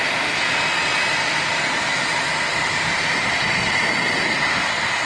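Twin Pratt & Whitney PT6A turboprop engines of a Beechcraft MC-12W (King Air 350ER) at takeoff power as the aircraft climbs away: a steady high whine over the propellers' roar.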